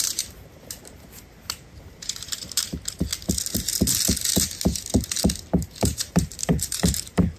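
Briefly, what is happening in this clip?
Camping gear being handled.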